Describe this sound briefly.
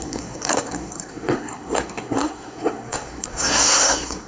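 Close-up eating sounds: biting into and chewing roasted chicken and momos, with many short wet clicks and smacks from mouths and fingers.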